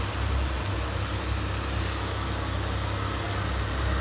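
Onion, green chilli, ginger and garlic paste frying gently in oil in a pan, an even low sizzle over a steady low hum.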